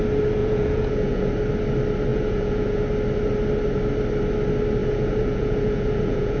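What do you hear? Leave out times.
Steady hum of a small motor running, with one constant mid-pitched tone that holds unchanged throughout.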